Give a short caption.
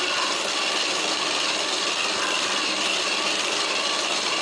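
Small DC steering motor running steadily, turning a lead screw that swings the wheels of a model wheel-steering linkage; an even, unbroken motor whine.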